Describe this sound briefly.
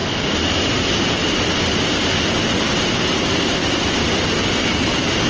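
Mountain stream water rushing steadily, with a faint steady high tone above it.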